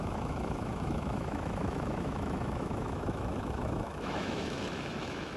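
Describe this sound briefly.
Steady helicopter engine and rotor noise heard from on board, swelling louder a few times.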